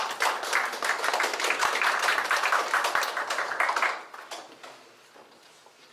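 Audience applauding: dense clapping that dies away about four seconds in, leaving a few scattered claps.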